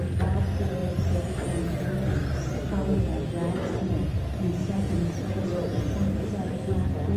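Several electric RC touring cars' motors whining, the high pitches repeatedly rising and falling as the cars accelerate and brake around the track, over a steady low hum in the hall.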